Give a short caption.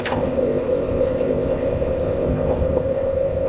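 Light-rail tram running, heard from inside the passenger car.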